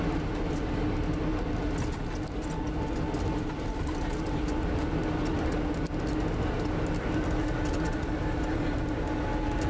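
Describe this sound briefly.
Inside a Scania N250UD Enviro400 MMC double-decker bus under way: a loud, steady hum from the air-conditioning unit covers most of the engine and ZF gearbox sound, with road and body noise beneath it.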